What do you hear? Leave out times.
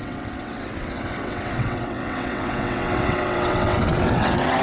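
Radio-controlled scale model of a Miles Sparrowhawk (Seagull Models), its motor and propeller droning as it makes a low fly-past.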